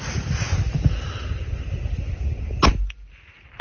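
A single rifle shot from a .300 Winchester Magnum, nearly three seconds in, sharp and by far the loudest sound. It is preceded by a low steady rumble on the microphone and dies away quickly.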